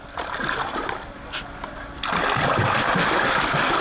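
Water splashing in a swimming pool as a child pushes off from the edge and swims. The first two seconds are fairly quiet with a few small laps and drips, then a continuous irregular churn of splashing starts.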